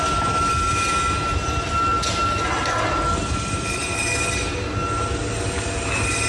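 Steady roar of foundry furnaces and their blowers, with a low rumble and a steady high whine, while molten metal is carried in a ladle.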